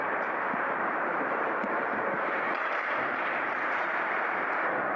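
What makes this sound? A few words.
ice hockey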